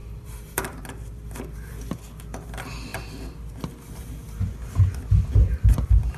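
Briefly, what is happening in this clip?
Plastic toy figures being handled and moved by hand, with a few light clicks and knocks.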